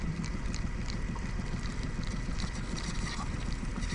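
Small fishing boat's engine idling with a steady low rumble, with faint light ticks over it.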